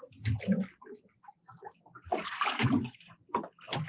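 Lake water lapping and splashing against the side of an aluminum rowboat, with scattered light knocks from a sensor cable being paid out hand over hand over the gunwale. The splashing is densest a little past halfway through.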